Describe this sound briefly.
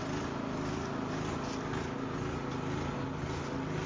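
Small gasoline-engine transfer pump running at a steady speed, pumping maple sap through a hose from one tank into another.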